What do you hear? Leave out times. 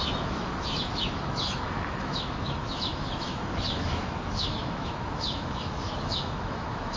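Downtown street traffic running steadily.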